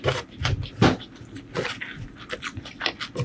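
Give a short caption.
Close-miked eating: crisp bites and crunchy chewing of raw bitter gourd and a crunchy fried topping over rice.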